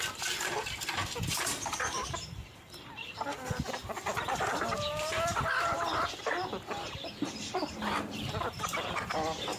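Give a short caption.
A flock of Aseel chickens clucking and calling, with short pitched calls coming in bunches.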